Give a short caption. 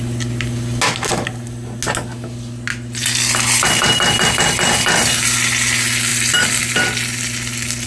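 A tadka crackling and popping in hot oil in a small steel tempering pan: mustard seeds, urad dal, dried red chillies and curry leaves, over a steady low hum.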